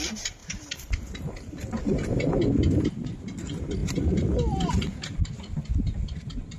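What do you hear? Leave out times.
Outdoor handheld recording.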